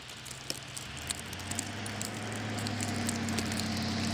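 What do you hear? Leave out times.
Vehicles driving slowly past on a snow-covered highway: low engine hum and tyre noise on snow, swelling as one comes closer and dropping off suddenly past the two-thirds mark. Many small crackling ticks run through it.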